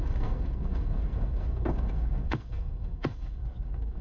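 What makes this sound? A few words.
gunshot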